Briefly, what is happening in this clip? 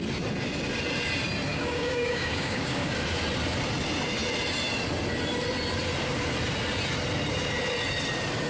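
Double-stack intermodal container cars rolling past on steel wheels: a steady loud rumble of wheels on rail, with high ringing tones from the wheels held over it.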